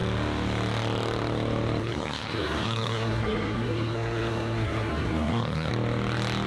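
Pickup truck engine held at steady high revs during a burnout, running loud and constant over a rushing noise.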